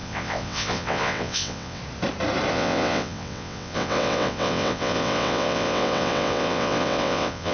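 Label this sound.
butane torch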